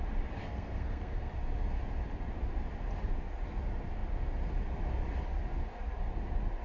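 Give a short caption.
Steady road and engine noise inside a moving car, deep and even throughout.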